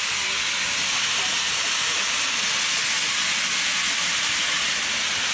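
Steady hiss of steam from the open cylinder drain cocks of the LNER Peppercorn A1 Pacific steam locomotive 60163 Tornado as it moves slowly off.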